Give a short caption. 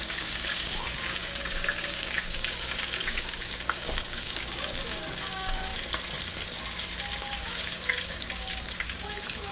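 Fish fillets frying in a pan: a steady sizzle with many small crackles and pops.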